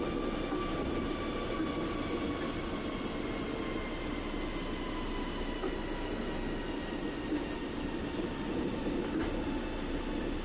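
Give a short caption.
Osaka Monorail straddle-beam train running, heard from inside at the front: a steady rumble of its rubber tyres on the concrete beam with an electric motor whine. The whine holds steady.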